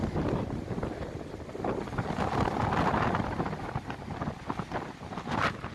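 Strong storm wind blowing in gusts that swell and ease, buffeting the microphone.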